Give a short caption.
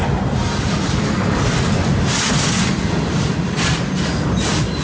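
Rail-carrying work train's flatcars rolling slowly past close by: a steady rumble of steel wheels on the track.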